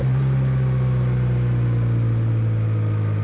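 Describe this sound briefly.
Kawasaki W650's air-cooled parallel-twin engine, breathing through a POSH W1 full exhaust and heard from the rider's seat.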